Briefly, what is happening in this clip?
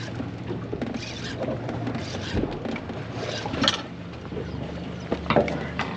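Boat engine running at a steady low hum, with scattered short splashy noises and a few sharp knocks.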